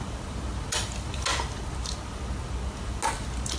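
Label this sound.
clicks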